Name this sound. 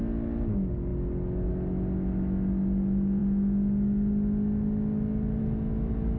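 car engine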